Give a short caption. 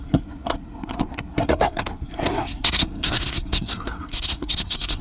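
Aerosol can of gray high-build primer spraying in many short hissing bursts of differing length.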